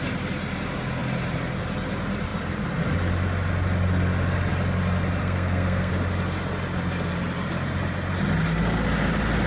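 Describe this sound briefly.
Loader tractor's engine running as it drives slowly with a load hanging from chains.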